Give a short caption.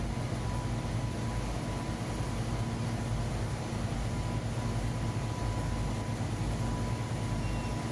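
Industrial laundry machinery running with a loud, steady low hum and a thin steady whine above it.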